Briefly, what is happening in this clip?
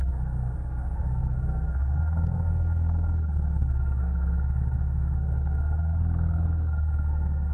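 Quad (ATV) engine heard from on board.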